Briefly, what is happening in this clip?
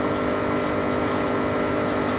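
Steady electrical hum of aquarium equipment, such as the air pump feeding the bubble curtains, with a faint even hiss over it.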